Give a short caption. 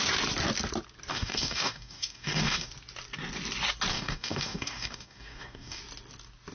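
Clear plastic film on a rolled diamond-painting canvas crinkling as the canvas is handled and spread out.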